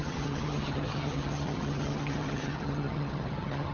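Whiteboard eraser wiping a whiteboard: a faint, even scrubbing that fades out about two-thirds of the way through.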